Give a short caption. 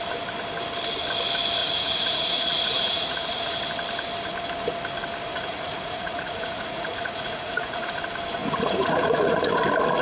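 Scuba diver breathing underwater through a regulator. Three long bursts of gurgling exhaled bubbles alternate with two high hisses as air is drawn through the regulator. A faint steady tone sits under it all.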